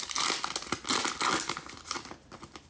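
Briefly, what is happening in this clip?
Foil wrapper of a Panini Mosaic football card pack being torn open and crinkled by hand.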